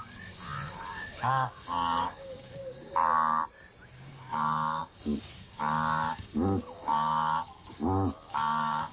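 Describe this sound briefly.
Wildebeest herd calling in the dark.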